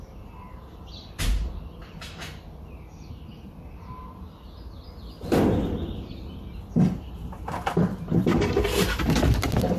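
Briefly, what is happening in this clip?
Small birds chirping faintly in the background.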